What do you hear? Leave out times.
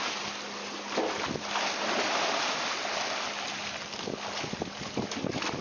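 Rushing seawater of a moving boat's wake splashing against the hull.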